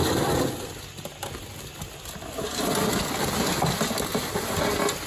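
Dried ear corn and loose kernels rattling and clattering as they are handled by hand, with scattered sharp knocks.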